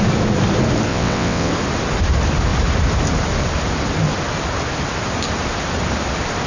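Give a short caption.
Thunderstorm: rain hissing steadily.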